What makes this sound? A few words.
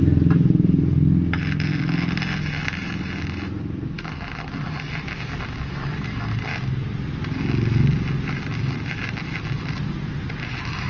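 welding arc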